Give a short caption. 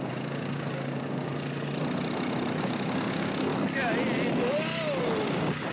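A vehicle's engine running as it drives over a rough grassy track, with wind and rattle noise.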